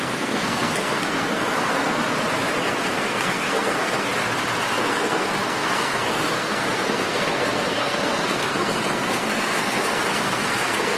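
Model IRT Redbird subway train running along the layout's track close by, giving a steady rolling noise that holds at an even level throughout.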